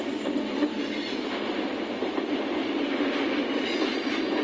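Chessie System diesel freight train passing: a steady rumbling noise of engine and rolling wheels with faint clicking.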